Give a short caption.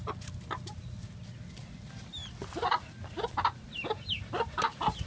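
Hens clucking in many short, repeated calls while pecking at and eating tomato hornworms.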